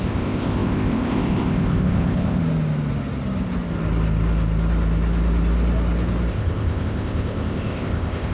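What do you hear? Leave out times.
Bus engine running under way, heard from inside the cabin over road rumble.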